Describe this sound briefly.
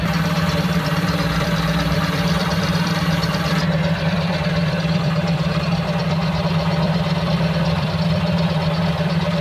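An engine idling steadily with a strong low hum that holds even throughout.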